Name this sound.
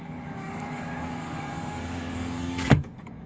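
power window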